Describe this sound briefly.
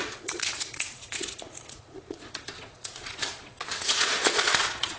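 Packing tape being peeled off a plastic printer paper cassette: crackling tape rips and clicks of the plastic tray being handled, in several stretches.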